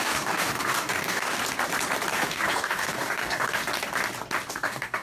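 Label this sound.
applause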